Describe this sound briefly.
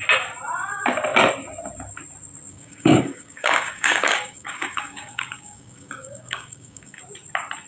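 Clatter of formula-making gear being handled on a metal tray.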